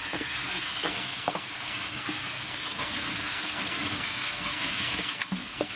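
Pork pieces sizzling steadily in a reducing soy-sauce glaze in a nonstick pan over a gas flame, with a few light knocks as the pan is tossed.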